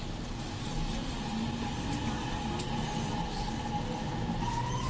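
Dalian Metro Line 1 train heard from inside the car: a steady low rumble with a faint motor whine, which rises in pitch near the end as the train picks up speed.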